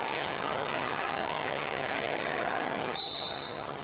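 Crowd chatter in a large gymnasium, many overlapping voices at a steady level. About three seconds in, a short, steady high-pitched tone sounds until the end.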